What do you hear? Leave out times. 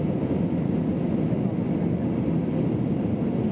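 Steady low drone inside the cabin of an Airbus A320-232 climbing after takeoff: its IAE V2500 engines at climb power and the air rushing past the fuselage.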